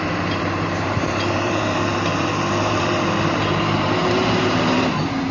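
A vehicle's engine running steadily on a mountain road, with a few light clicks of rattle; its note changes and drops a little about five seconds in.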